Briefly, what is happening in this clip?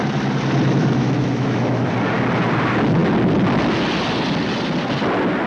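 Twin-engine B-25 Mitchell bomber's engines droning as the damaged plane comes in low to crash-land.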